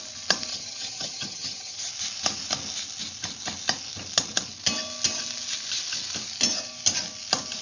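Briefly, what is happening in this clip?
Boiled potatoes sizzling as they are stir-fried in a metal kadai, a flat metal spatula scraping and clacking against the pan.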